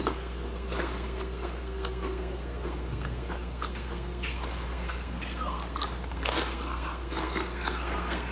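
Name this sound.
crunching food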